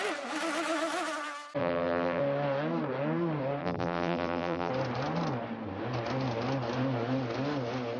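Radio-controlled racing hydroplane's motor running at speed across the water. Its pitch wavers up and down as the throttle and turns change. About one and a half seconds in, the sound cuts abruptly to a second, lower-pitched run of the same motor sound, which fades out at the very end.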